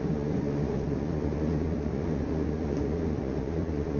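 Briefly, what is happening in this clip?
Cabin noise of an Airbus A340-500 taxiing with its Rolls-Royce Trent 500 engines at idle thrust: a steady low rumble with a constant whine.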